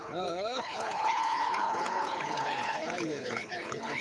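A crowd of children shouting and cheering around a kabaddi raid, many voices at once, with one high voice held for about two seconds in the middle.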